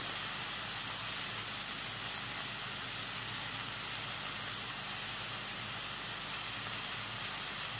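Diced chicken, onion and carrot sizzling steadily in hot coconut oil in a stainless-steel pan. A voice is heard briefly at the very start and again near the end.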